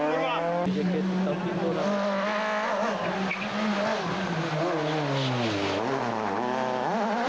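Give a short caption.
Rally kit car engines running hard. One car is accelerating with rising revs. After a cut, a Škoda Octavia Kit Car's two-litre four-cylinder comes past at high revs.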